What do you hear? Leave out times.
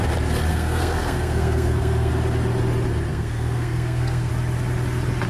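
Toyota RAV4 Hybrid running with a steady low hum.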